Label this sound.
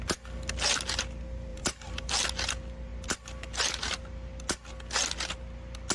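toy blaster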